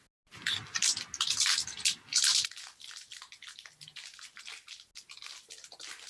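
Crinkling and tearing of a foil trading-card pack wrapper for about two seconds, in quick crackly bursts. This is followed by faint, soft rustling as the cards are handled.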